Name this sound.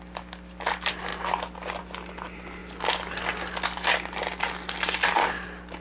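card pack wrapper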